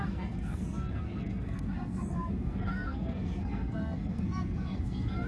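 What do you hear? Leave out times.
Steady cabin noise of a jet airliner descending: a constant engine and airflow rumble, with faint passenger voices on and off.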